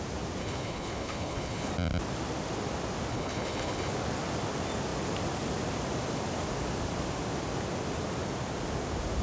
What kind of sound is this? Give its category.
Soundscapes > Nature